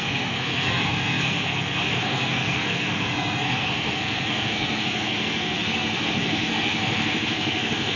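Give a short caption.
Band sawmill running steadily, its blade ripping a wooden slab lengthwise into a plank.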